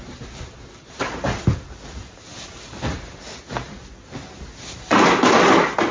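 A person's body landing and shifting on a blanket-covered bed: soft thumps with fabric rustling, and a louder, longer thump and rustle a little past four and a half seconds in.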